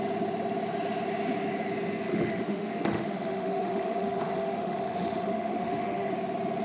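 Outboard motor of a small boat running steadily at an even pitch.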